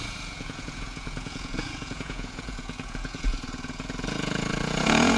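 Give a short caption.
Yamaha YZ250F four-stroke single-cylinder dirt bike engine heard from the rider's helmet.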